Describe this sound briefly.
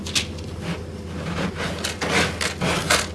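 A cat scratching and shuffling through pellet litter in a plastic litter box.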